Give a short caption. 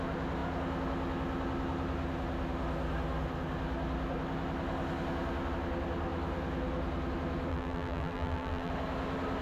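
A fishing boat's engine running steadily, a constant drone with a deep rumble underneath.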